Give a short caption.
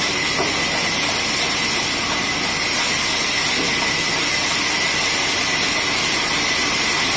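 Horizontal band sawmill running: a steady high whine over a loud hiss.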